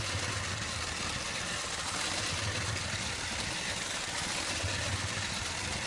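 LEGO 12-volt train motor running fast, below full throttle, as the 1976 LEGO 726 Western Train laps a blue plastic track: a steady whir with the wheels rattling over the rails.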